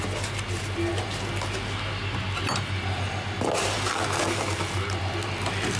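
Cardboard carton of fine salt being handled: a sharp click about two and a half seconds in, then a brief rustle about a second later, over a steady low hum.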